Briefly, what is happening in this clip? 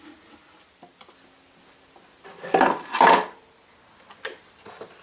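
Steel sliding bar clamps with wooden handles being loosened and lifted off a glue-up, their metal jaws and bars clacking against each other and against the wood. A few light clicks come first.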